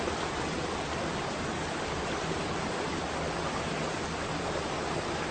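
Waterfall: a steady, even rush of falling water with no change throughout.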